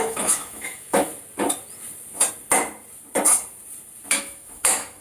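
A spatula scraping and knocking against a pan while stirring thick masala paste, in short uneven strokes about two a second.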